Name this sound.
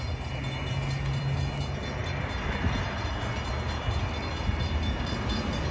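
crossing bell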